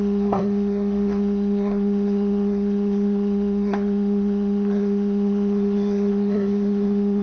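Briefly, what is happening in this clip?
Trolleybus at a standstill, its electrical equipment giving a steady hum with a few higher overtones.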